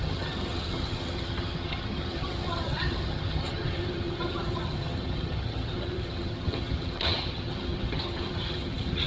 員林車站, Yuanlin City - Walking at the station
From the station platform to walk outside